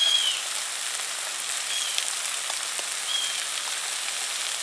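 Corn and tomatoes frying in a black pot: a steady sizzle with a few faint pops.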